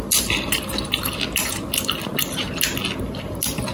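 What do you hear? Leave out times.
A person eating ramen noodles close to the microphone.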